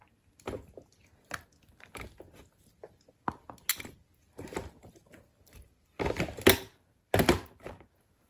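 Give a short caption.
Cooked sweet potato leaves being handled with tongs and laid into a plastic container: scattered soft clicks and wet rustles.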